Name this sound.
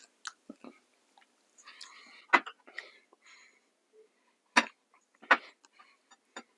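exhale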